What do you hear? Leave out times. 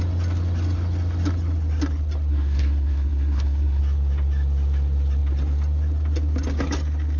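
Tow truck's engine running as it drives over a rough dirt track.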